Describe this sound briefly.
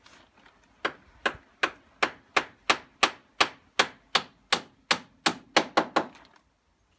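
Claw hammer driving a nail into a rough-sawn timber fence paling: a few light taps.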